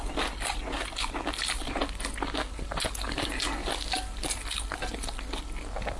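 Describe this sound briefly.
Close-miked eating: a person chewing and biting spicy stir-fried octopus and noodles, with many quick crisp crunches.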